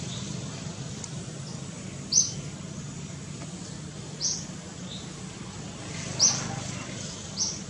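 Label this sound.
bird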